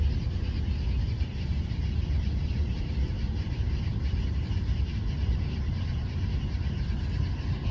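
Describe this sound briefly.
Steady chorus of night insects trilling over a low rumble.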